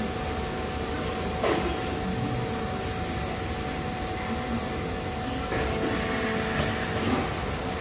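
Salvagnini P4 CNC panel bender running: a steady machine hum with a held tone, a sharp clack about a second in, and a shift in the hum around five seconds in.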